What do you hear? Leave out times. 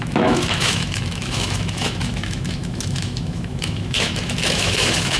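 Clear plastic packaging bags crinkling and rustling as boxed accessories are handled and unwrapped.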